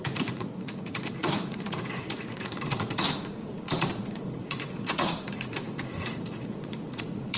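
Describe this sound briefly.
Typing on a computer keyboard: irregular keystrokes in short runs, with a few louder single clicks among them.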